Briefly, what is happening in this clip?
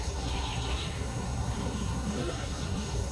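Many small songbirds calling at once: scattered short chirps, quick rattling trills and brief downward-sliding whistled notes, with a few short low hooting notes, over a steady low background rumble.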